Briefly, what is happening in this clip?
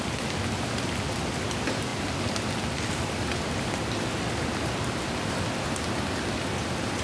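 Steady, even rain-like hiss with faint scattered ticks.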